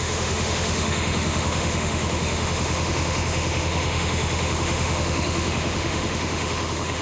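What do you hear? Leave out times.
Kubota B5001 mini tractor's two-cylinder water-cooled diesel engine idling steadily.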